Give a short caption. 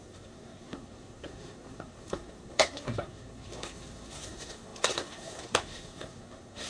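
Foil wrapper of a Panini Origins football card pack crinkling and crackling as it is handled and opened, with the cards inside sliding and clicking.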